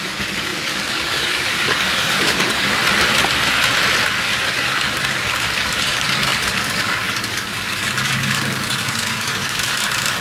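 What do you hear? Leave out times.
Model trains running on a layout.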